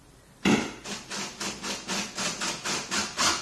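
Hand tool work on a countertop connector screw under a butcher-block counter: one sharp knock about half a second in, then a steady rhythm of short strokes, about four a second.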